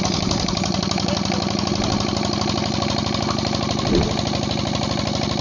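Single-cylinder 'Peter' (Petter-type) diesel engine running steadily with a fast, even knock, freshly fitted with a new injector nozzle and plunger. A brief louder thud about four seconds in.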